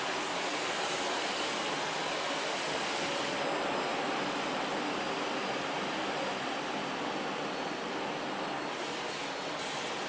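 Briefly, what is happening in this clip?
Sebo Felix upright vacuum cleaner running steadily on a lowered suction setting as its combination nozzle sweeps coffee grounds off a vinyl floor.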